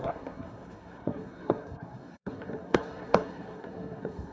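Fireworks going off: an irregular string of bangs and pops, the two loudest a little over two and a half seconds in. The sound cuts out for an instant just before them.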